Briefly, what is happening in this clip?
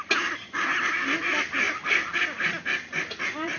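A flock of domestic ducks quacking, many calls overlapping at once.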